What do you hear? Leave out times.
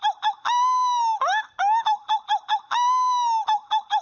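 Seagull calls repeating rapidly, each a short arching cry.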